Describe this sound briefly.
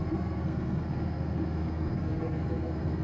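Cummins ISC inline-six diesel engine of a 1999 NovaBus RTS transit bus running steadily, heard from inside the passenger cabin.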